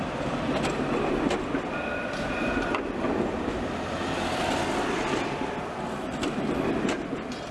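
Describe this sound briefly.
Alstom Citadis 302 low-floor tram passing close by on street rails: a steady running noise with sharp wheel-on-rail clicks, and a few brief high whining tones.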